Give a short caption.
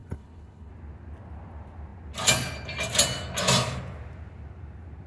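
Freight cars coupling.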